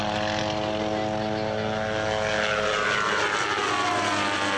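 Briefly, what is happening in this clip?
Hughes MD 500 helicopter flying past: the whine of its Allison 250 turboshaft turbine and the beat of its rotor.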